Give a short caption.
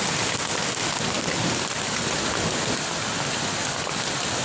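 Hail falling steadily on tent fabric: a dense, even hiss of countless small hits.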